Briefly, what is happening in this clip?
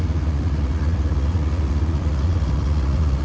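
Toyota 4Runner engine running steadily at idle speed while the truck crawls along in the lowest range of its Marlin Crawler dual transfer case.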